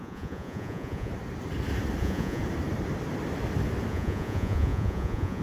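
Ocean surf breaking and washing up a sandy beach, a steady rushing that grows louder about one and a half seconds in, with wind rumbling on the microphone.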